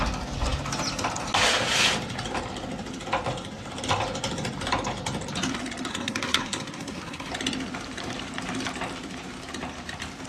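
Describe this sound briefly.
Meat grinder running as raw meat is fed through it.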